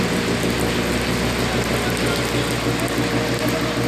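Volkswagen Crafter van idling: a low pulsing hum under a steady hiss, with a sharp click right at the start.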